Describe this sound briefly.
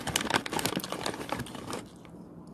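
Plastic snack bag crinkling as it is handled, and a crunchy snack being bitten and chewed, in irregular bursts with short quiet gaps.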